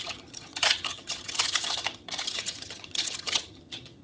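Foil-lined chocolate bar wrapper crinkling as it is peeled off the bar, an uneven run of crackles that stops about three and a half seconds in.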